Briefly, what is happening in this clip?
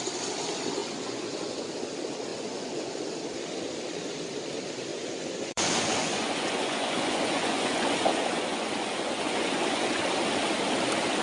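Shallow stream water flowing steadily over rocks.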